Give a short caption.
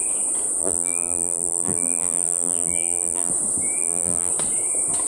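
Steady high-pitched drone of forest insects.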